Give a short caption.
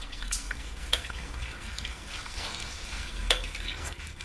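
Water running from a tap into a bathroom washbasin, with scattered small clicks and knocks of things handled at the basin.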